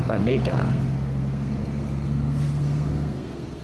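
A steady low mechanical hum that stops suddenly a little over three seconds in.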